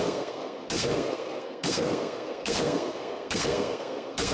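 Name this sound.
rifle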